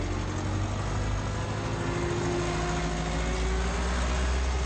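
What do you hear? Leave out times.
Ursus C-360's four-cylinder diesel engine running steadily under load as the tractor pulls a cultivator, heard from inside the cab.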